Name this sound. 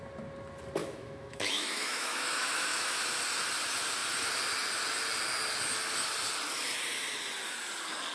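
angle grinder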